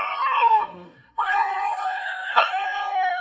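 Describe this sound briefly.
A husky-type puppy howling. One long howl holds high.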